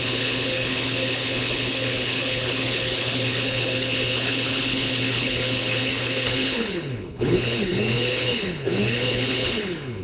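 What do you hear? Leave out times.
Hamilton Beach countertop blender running steadily, mixing a liquid brine.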